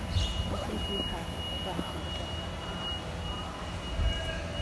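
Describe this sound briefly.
Outdoor ambience: a steady low rumble with faint, distant voices of other people and a thin, steady high tone.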